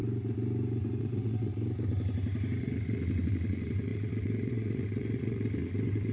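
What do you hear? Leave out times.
140cc pit bike's single-cylinder four-stroke engine, fitted with a Z40 cam, idling steadily.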